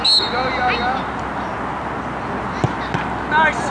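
Referee's whistle: one short, shrill blast with a brief fainter tail, signalling that the free kick may be taken. About three seconds in come two sharp knocks close together, the second louder, as the soccer ball is struck.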